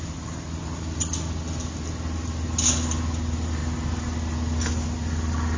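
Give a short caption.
A steady low mechanical hum, slowly growing louder, with a few brief faint clicks.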